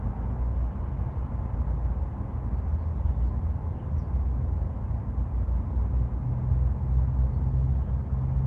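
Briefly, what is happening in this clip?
Road traffic noise.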